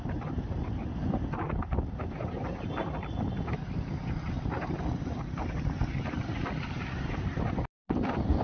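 Road and wind noise from a moving vehicle, with wind buffeting the microphone in a steady rumbling rush. The sound cuts out briefly about seven and a half seconds in.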